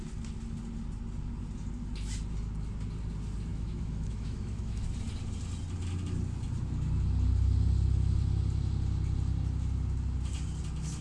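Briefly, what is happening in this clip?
City bus driving, heard from inside the passenger cabin.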